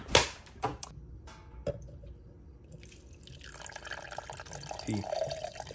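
A cooked mango and habanero mixture being poured from a pan into a plastic blender jar, a steady splashing pour that starts about three and a half seconds in. A few sharp knocks of handling come before it, the loudest near the start.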